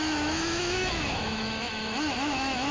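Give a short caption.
Small nitro engine of a Bycmo radio-control car, heard close up from on board as the car laps a circuit. The engine revs up and down over and over, its whine climbing high on the straights and dropping sharply as the car slows for corners, about half a dozen times.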